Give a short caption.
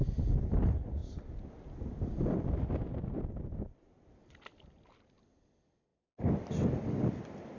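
Wind buffeting the microphone in loud, gusty rumbles.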